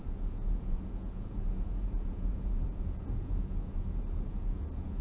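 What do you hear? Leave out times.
Steady low rumble of a car driving at about 50 km/h, heard inside the cabin: road and tyre noise with the engine underneath, no sudden events.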